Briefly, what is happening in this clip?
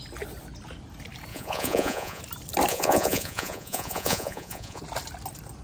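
Irregular splashes of water and sharp knocks around a small wooden boat while a hooked fish is fought on rod and line.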